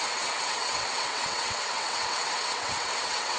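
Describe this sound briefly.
Electric coffee roaster's fan running steadily mid-roast, a constant whirr with a high whine over hiss as hot air tumbles the beans.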